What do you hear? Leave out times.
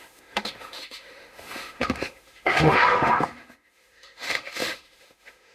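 Dough being kneaded by hand in a large stainless-steel bowl: irregular soft slaps, squelches and scrapes, with the bowl knocking and scraping.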